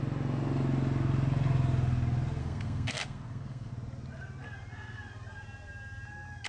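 Small motorcycle engine running, growing louder for a couple of seconds and then dropping back about halfway through with a sharp knock. A rooster then crows one long call, followed by a few sharp clicks near the end.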